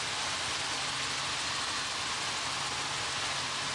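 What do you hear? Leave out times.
Helicopter cabin noise in flight: the steady drone of the rotor and engine with air rushing past.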